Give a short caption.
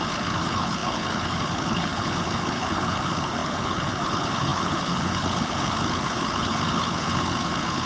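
New Holland Fiat 640 four-cylinder diesel tractor engine running steadily under load, driving a wheat thresher through its PTO.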